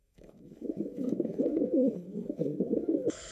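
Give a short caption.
Rock pigeons cooing: a run of repeated low, throaty coos.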